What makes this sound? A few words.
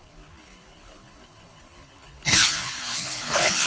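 rifle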